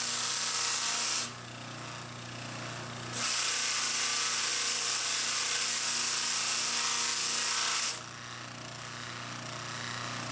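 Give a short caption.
Flap sander wheel spinning on an electric bench motor with a steady hum, sanding a carved wooden figure to soften its edges and clean dirt off the ridges.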